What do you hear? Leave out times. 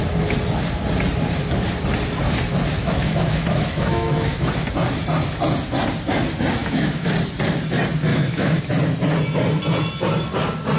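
Reading & Northern 425, a 4-6-2 Pacific steam locomotive, working under load with a steady rhythm of exhaust chuffs.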